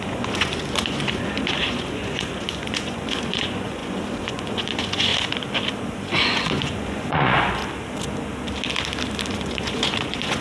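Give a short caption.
Plastic cookie wrapper crinkling and crackling as it is cut open with scissors and pulled apart.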